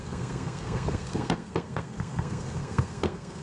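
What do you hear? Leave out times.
Fireworks display: irregular sharp bangs from launches and bursting aerial shells.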